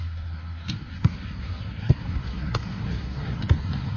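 A volleyball being struck by players' hands in a grass doubles game: a few sharp slaps, the loudest about two seconds in and another near the end, over a steady low rumble.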